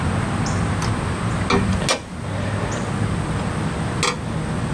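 A few short, light clicks and clinks from the removed Briggs & Stratton 825 Series OHV cylinder head being handled, four in all, over a faint steady low hum.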